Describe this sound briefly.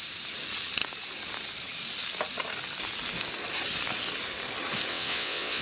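Oil sizzling in a small frying pan over a portable gas stove, with scattered clicks of stirring.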